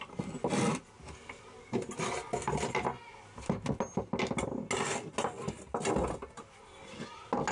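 Irregular metal clinks and knocks as a monoblock water pump's housing and the threaded rods of an impeller puller are handled and set down on a workbench.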